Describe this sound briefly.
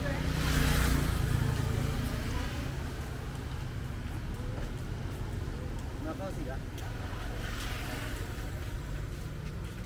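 Road traffic: cars and motorbikes passing along the street, the low rumble swelling and fading several times as vehicles go by.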